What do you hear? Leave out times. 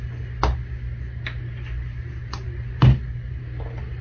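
Plastic squeeze bottles and paint cups being handled and set down on a tabletop: several sharp clicks and knocks.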